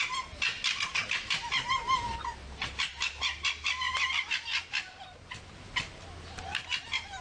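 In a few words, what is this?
red fox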